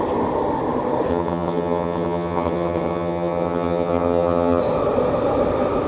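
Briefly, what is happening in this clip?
Interior running noise of a 1984 UTDC Mark I SkyTrain car in motion, driven by linear induction motors.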